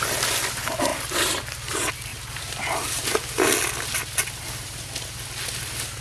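Sugarcane being hacked down with cane knives: irregular sharp chops and cracks of the stalks with the rustle and crackle of dry cane leaves, over a steady low hum.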